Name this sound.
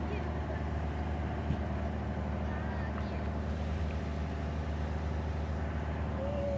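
boat engine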